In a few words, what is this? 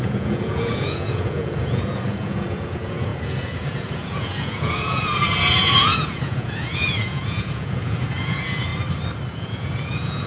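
drone motors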